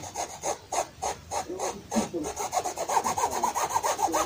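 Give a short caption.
Paintbrush scrubbing blue fabric paint onto cloth in quick, repeated strokes, a faint dry rubbing rasp of bristles on fabric.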